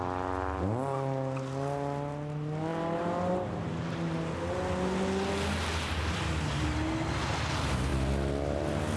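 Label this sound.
car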